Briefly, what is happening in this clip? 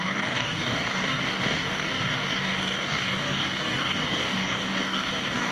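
Mix Blend personal blender motor running at full speed, pureeing coconut flesh and water into coconut milk: a loud, steady whir.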